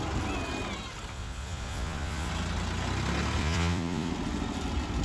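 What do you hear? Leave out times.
Ford 3610 tractor's three-cylinder diesel engine labouring as it pulls a heavily overloaded sugarcane trolley, its pitch rising and falling as it revs.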